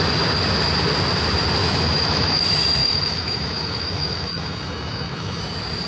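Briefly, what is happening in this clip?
Covered freight wagons of a long freight train rolling past with a steady low rumble.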